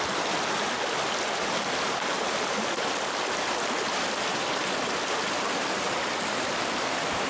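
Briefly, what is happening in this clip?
Shallow rocky river rushing over stones in small rapids.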